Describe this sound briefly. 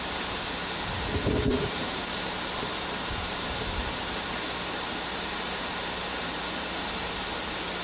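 Steady low hiss with a faint constant hum underneath, the background noise of the control-room audio feed.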